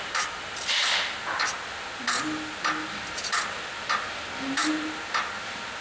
Clocking In Machine (1920)
This is the sound of a factory clocking in machine from 1920.
clock, industrial